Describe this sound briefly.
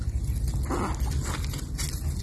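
Whoodle puppies scampering on grass strewn with dry leaves: scattered light crunches and rustles over a steady low rumble of wind on the microphone.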